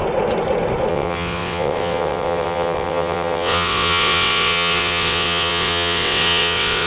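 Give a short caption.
Electric gear motors of a Huina 1550 RC excavator whining as it swings and lifts a log, under a steady lower hum.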